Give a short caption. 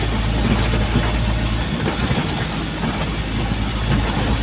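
Vehicle driving on a rough dirt road, heard from inside the cab: steady engine hum and tyre and body rumble, with a few brief knocks and rattles over bumps.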